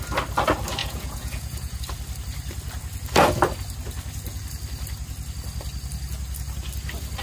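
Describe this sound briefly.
A small engine running steadily with a rapid low throb.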